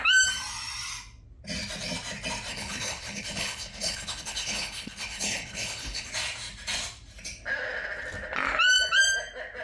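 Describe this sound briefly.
Recorded dinosaur-style grunts and growls played back in short rough bursts. A pet toucan answers with rising yelping calls.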